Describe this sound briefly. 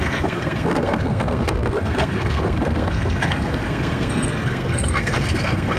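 A vehicle's engine running on the move, under heavy wind rumble on the microphone.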